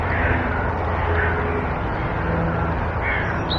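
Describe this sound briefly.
Birds calling in short chirps and calls scattered throughout, over the steady rush of a swollen, fast-flowing river.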